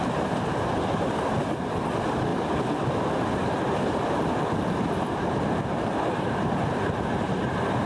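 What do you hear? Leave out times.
Passenger train running at speed, heard from an open coach window: a loud, steady rumble of wheels on the rails mixed with rushing air.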